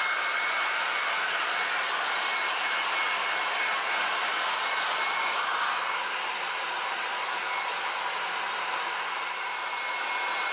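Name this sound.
hair dryer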